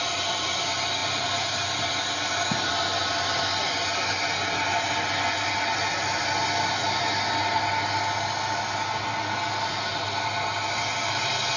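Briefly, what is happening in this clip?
Steam locomotive hissing steadily, with a whirring mechanical note and no change in level.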